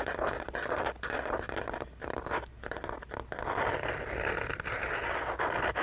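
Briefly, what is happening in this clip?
Rapid, continuous tapping and scratching on plastic objects.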